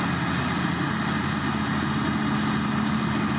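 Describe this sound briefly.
CLAAS Lexion combine harvester running steadily under harvesting load while its header cuts standing grain: an even, unbroken engine and machinery drone.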